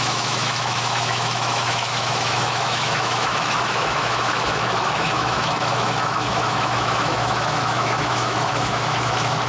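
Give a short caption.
1949 Maytag AMP automatic washer being advanced into its spin-drain: the motor hums.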